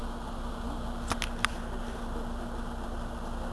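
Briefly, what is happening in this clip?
Mercedes-Benz Citaro C2 city bus idling while stationary: a steady engine rumble with a constant hum over it.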